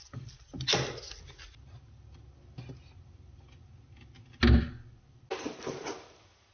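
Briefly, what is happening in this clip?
Intermittent knocks, scrapes and clatter of parts being handled.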